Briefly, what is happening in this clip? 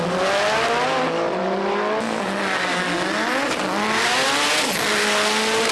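Turbocharged 2.5-litre EJ25 flat-four of a methanol-fuelled, 1400 hp drag-racing Subaru WRX STI running hard. Its pitch climbs and drops again and again as it revs and pulls through the gears.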